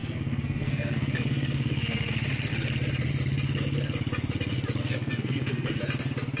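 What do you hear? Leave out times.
A motorcycle passing along the street.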